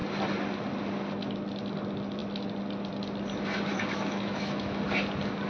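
Steady motor hum with one constant low tone. Light metallic clicks and a short knock about five seconds in come from handling an air conditioner outdoor unit's fan grille.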